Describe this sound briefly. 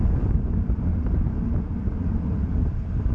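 Steady wind rushing over the microphone of an action camera on a road bicycle moving at race speed, heaviest in the low end.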